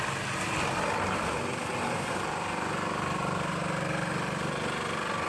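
MBA NT-2002 electric ice shaver running, its motor-driven blade grinding a block of ice into shaved ice as the lever presses it down. A loud, steady grinding motor noise.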